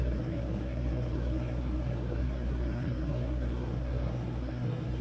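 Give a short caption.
Kubota 080 excavator's diesel engine running at a steady speed, a constant drone with a steady hum.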